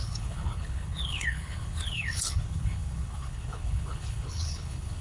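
Outdoor ambience: a steady low rumble, with two falling whistled bird calls about a second and a half and one and a half seconds in, then a sharp click.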